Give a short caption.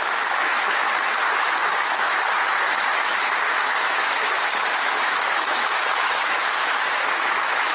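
Audience and cast applauding: a steady, dense clapping of many hands that keeps up without a break.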